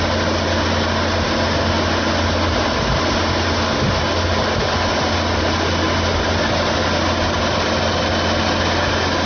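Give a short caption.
Bobcat T590 compact track loader's diesel engine running steadily with a constant low hum while it drives a hydraulic auger boring a post hole into the dirt.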